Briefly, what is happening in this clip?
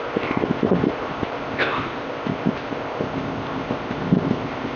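Outdoor ambience.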